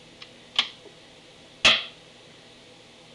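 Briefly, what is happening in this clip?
Handling noise from an iPod and its earbuds.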